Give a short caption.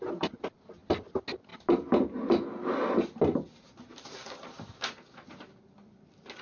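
Plastic and metal clicks and knocks of an IKEA office chair's star base and casters being handled on a plywood bench.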